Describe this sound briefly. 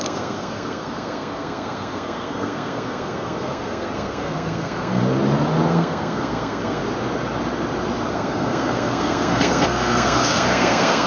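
Street traffic noise with a double-decker bus's diesel engine pulling through, its note rising briefly as it accelerates.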